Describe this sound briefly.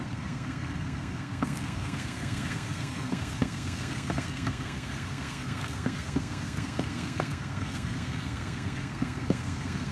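Chicken liver and onions sizzling in oil and sauce in a frying pan, a steady frying hiss with scattered small pops.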